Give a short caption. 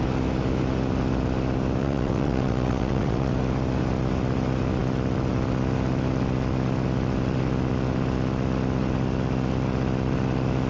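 Biplane's piston engine and propeller running steadily in cruising flight, a constant drone with a hiss of rushing air, heard from a camera mounted out on the wing.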